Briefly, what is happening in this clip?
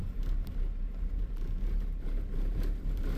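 Steady low rumble of a vehicle's engine and tyres on the road, heard from inside the cabin while driving.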